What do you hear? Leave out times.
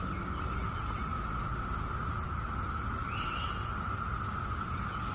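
Steady insect chorus, one unbroken high drone.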